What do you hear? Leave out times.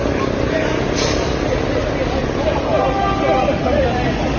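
Street sound.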